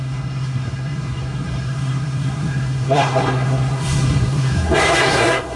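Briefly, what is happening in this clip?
Union Pacific SD70ACe diesel locomotive leading a freight train.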